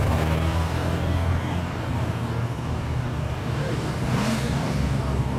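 Car engine and twin exhaust running at low revs as a muscle car rolls slowly past and away. It is a steady deep rumble that eases off a little over the first couple of seconds.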